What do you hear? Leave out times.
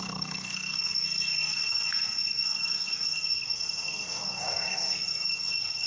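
Insects calling in a steady, high, unbroken drone at several pitches.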